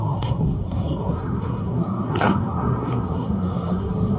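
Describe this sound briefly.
Close-miked eating mouth sounds of a man chewing the last of a spicy fish curry and rice meal and licking his fingers. Several sharp, wet lip smacks stand out.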